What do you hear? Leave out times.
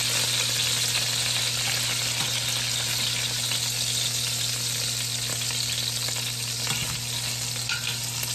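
Chicken thighs frying in olive oil and bacon grease in an enameled cast-iron Dutch oven: a steady, quite loud sizzle. A few sharp clicks from metal tongs against the pot come as the browned pieces are turned and lifted out.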